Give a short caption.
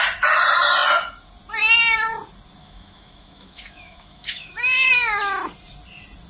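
Domestic cat meowing over and over.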